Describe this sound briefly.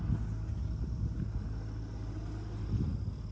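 SANY SY35U mini excavator's diesel engine running steadily with a low rumble as the machine travels along.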